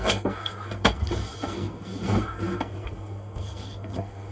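Clicks and light knocks of a plastic-and-metal hot-swap drive tray being handled and laid on a wooden desk, sharpest at the start, over a steady low hum.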